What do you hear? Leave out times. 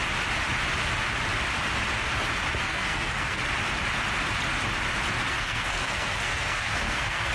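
A steady rushing hiss, like rain, with a few faint small clicks.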